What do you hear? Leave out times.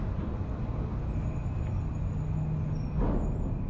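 Steady low drone of a river car ferry's engine running, with wind noise on the microphone.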